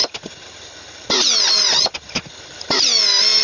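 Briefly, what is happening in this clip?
Electric drill running in four short bursts as it drills a hole through a small metal strap clamped in locking pliers. The motor's whine rises as each burst starts and drops as it stops, with a few small clicks in the pauses.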